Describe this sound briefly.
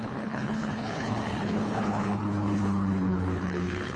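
Two Queensland Railways BB18¼ class 4-6-2 steam locomotives double-heading a passenger train, passing under steam.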